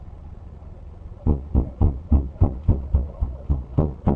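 Footsteps of someone running, about a dozen heavy thuds at roughly four a second starting one and a half seconds in, over the steady low hum of a vehicle engine idling.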